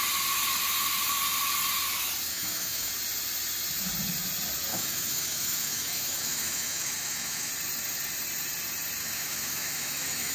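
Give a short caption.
1998 Haas VF-0E CNC vertical mill running a program with its flood coolant on: a steady hiss of coolant spraying and splashing over the spindle and workpiece.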